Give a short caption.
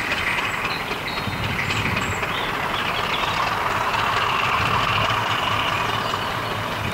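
English Electric Class 50 diesel locomotive, with its 16-cylinder engine, hauling coaches slowly towards the listener. The steady engine note grows steadily louder as it draws nearer.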